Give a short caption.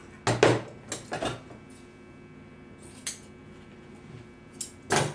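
Upholstery staple gun firing staples through fabric and cording into a wooden chair frame: about a dozen sharp clacks at irregular intervals, mixed with handling knocks.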